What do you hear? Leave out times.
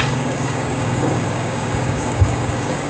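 Light clicks and taps of a smartphone being handled and turned over on a silicone mat while its clear protective film is peeled off.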